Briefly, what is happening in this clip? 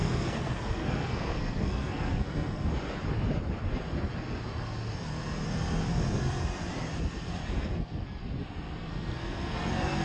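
Honda CB500X's parallel-twin engine running at road speed, its revs rising and falling as the throttle opens and closes, under heavy wind noise on the microphone.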